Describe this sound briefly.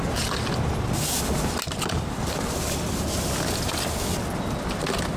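Plastic fruit cups with domed lids clicking and clattering against each other as they are handled and packed into a chest freezer, in many sharp, irregular knocks over a steady low traffic rumble.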